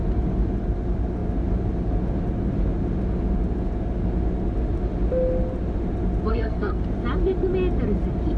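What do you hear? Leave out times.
Inside a moving car: steady low road and engine rumble with tyre noise.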